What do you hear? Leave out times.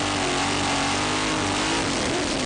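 Sprint car engine heard from the cockpit at racing speed.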